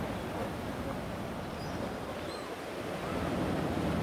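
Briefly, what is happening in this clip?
Sea waves washing and breaking over a low rock, surging and ebbing in slow swells.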